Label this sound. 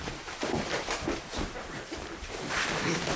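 scuffle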